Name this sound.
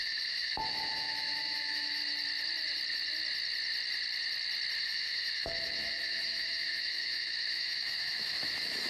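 insects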